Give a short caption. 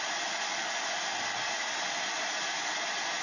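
Hair dryer switched on, running steadily with a loud rush of air and a whining motor.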